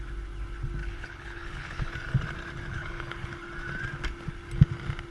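Ski poles and gear handled close to the camera: scattered knocks and rustling, with one sharp thump about five seconds in, over a steady hum.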